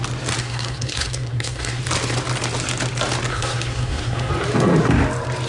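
Crinkling of a foil (mylar) balloon being handled. There is a louder thump about four and a half seconds in and a sharp click near the end.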